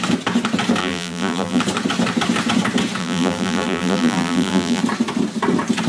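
A cat pawing and scratching at a pet-food storage bin: a steady run of quick, irregular taps and scrapes.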